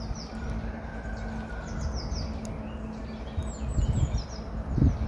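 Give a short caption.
Small birds chirping in the background in repeated clusters of short, quick falling notes, over a steady low outdoor rumble.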